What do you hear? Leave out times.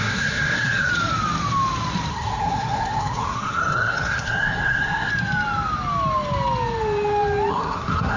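Distant emergency-vehicle siren wailing.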